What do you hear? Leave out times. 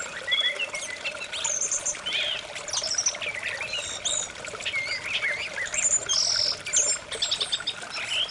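Many small wild birds chirping and calling in quick, overlapping bursts over running water, with a steady low tone underneath. It is a bird-lure and water-sound recording played to calm caged songbirds.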